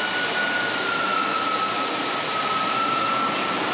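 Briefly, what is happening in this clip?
Steady hiss of a model railway hall.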